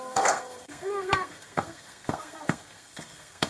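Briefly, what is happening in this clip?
Ladle stirring pumpkin curry in a black wok: repeated sharp clinks and scrapes against the pan over a low sizzle, with a few short voice-like calls in the background.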